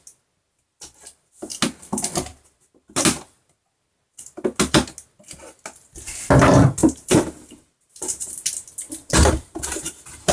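A cardboard box being handled and its taped flap worked open: irregular crackling, scraping and knocking of cardboard and tape, with short pauses between the bursts and busier handling in the second half.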